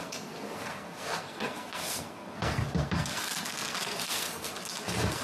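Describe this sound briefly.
Cardboard boxes and plastic-wrapped packs being shifted and handled: rustling and crinkling.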